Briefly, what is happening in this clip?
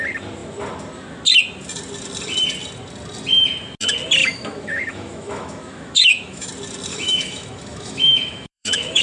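Small birds chirping.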